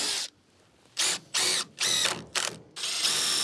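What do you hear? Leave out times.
Cordless Makita impact driver driving screws into wood framing.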